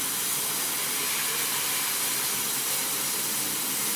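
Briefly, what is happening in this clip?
150W CO2 laser cutting machine at work cutting plywood: a steady rushing hiss of air with a faint low hum beneath.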